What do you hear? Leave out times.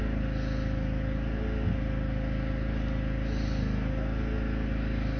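Steady low hum with a thin, faint steady tone above it, broken now and then by brief soft hisses.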